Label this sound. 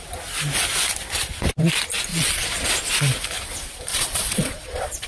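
human voice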